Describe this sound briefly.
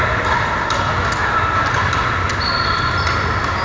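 Pickleball paddles striking the plastic ball and the ball bouncing on the gym floor: irregular sharp pops and clicks from several games, over a faint murmur of players' voices.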